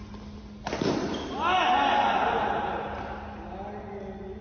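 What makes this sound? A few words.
badminton shot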